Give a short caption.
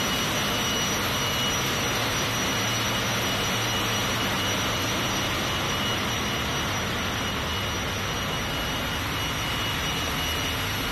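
Very noisy, steady roar of a container ship's engine room, with its large diesel engines and machinery running, and a constant high-pitched whine on top.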